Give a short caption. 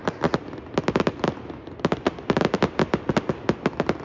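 Aerial fireworks display: a few separate shell bursts.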